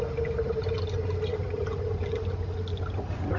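Water from a garden hose running into a fish tank: a steady trickle with a faint steady tone that fades out shortly before the end.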